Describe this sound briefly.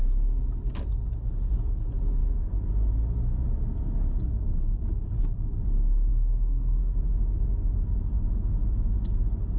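Car interior noise while driving: a steady low rumble of engine and tyres on the road.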